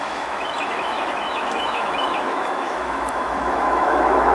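Amtrak passenger train hauled by an electric locomotive approaching, its rumble on the rails growing steadily louder, with a low hum coming in about two and a half seconds in. Birds chirp over it.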